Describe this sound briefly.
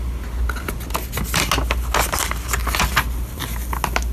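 Cardboard doll box being opened and tissue paper folded back by hand.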